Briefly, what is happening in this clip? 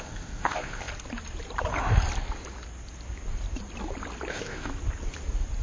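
Kayak paddle strokes through calm water: the blade dips, pulls and drips in an irregular rhythm of small splashes.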